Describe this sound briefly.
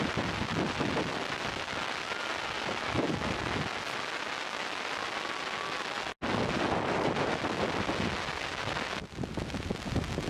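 Wind buffeting an outdoor camera microphone, a steady rushing noise with a shifting low rumble, and a few faint distant shouts from the players.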